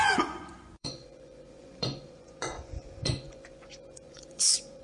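A brief voice at the start, then a metal fork clinking against a plate three times over a faint steady hum. Near the end comes a short, loud hiss.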